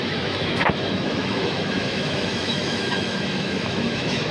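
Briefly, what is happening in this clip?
Running noise of an LHB passenger coach rolling slowly on rails, heard through an open coach doorway: a steady rumble of wheels on track.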